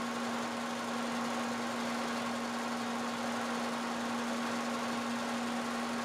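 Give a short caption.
Vertical milling machine running with a steady hum and a fainter high whine.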